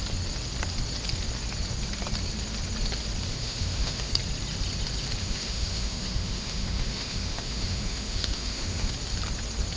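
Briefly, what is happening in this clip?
Light rain heard through a trail camera's microphone: scattered single drop ticks over a steady high hiss.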